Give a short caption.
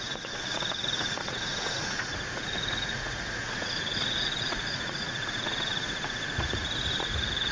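Night chorus of frogs and insects: steady pulsing trills and repeated calls.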